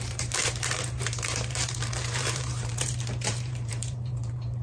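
Thin plastic packaging crinkling and rustling as a bookmark is pulled out of its sleeve. It comes in irregular crackles that thin out about four seconds in.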